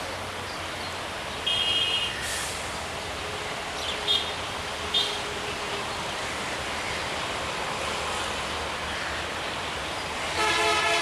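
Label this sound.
train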